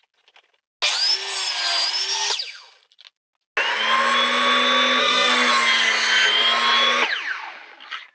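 Table saw running and cutting, in two runs that start abruptly. The first is short, and its pitch dips and rises under load. The second is a steady run of about three and a half seconds that winds down with a falling pitch.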